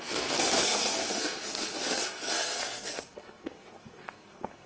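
Loud slurping of ramyeon broth and noodles drunk straight from a glass bowl, lasting about three seconds, then stopping, leaving only faint small clicks of chewing.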